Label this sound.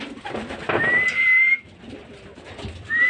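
whistling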